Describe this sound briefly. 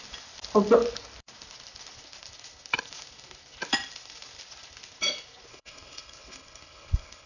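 Food sizzling faintly on a grill pan, under close-up eating sounds: chewing and the crunch of lettuce wraps.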